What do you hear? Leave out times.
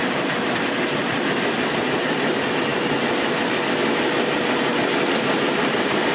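A 4 m self-propelled compost turner running steadily as it works through a compost windrow.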